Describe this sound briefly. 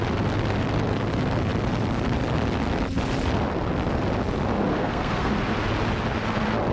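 Quadcopter drone's propellers and motors humming steadily, with wind rushing over its microphone.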